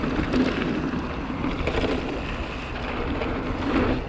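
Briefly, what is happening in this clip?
Hardtail mountain bike's rear freehub buzzing as it coasts, over tyre rumble on a hard-packed gravel track.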